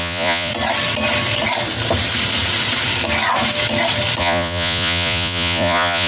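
Metal spatula (khunti) stirring and scraping crumbled chicken and capsicum around a metal kadai, the strokes clattering against the pan with brief metallic rings, over a steady sizzle of frying.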